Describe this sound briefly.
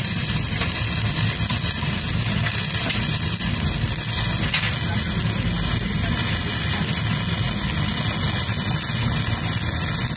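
Stick-welding arc on a 7018 electrode crackling and sizzling steadily through a final pass, with a low hum underneath.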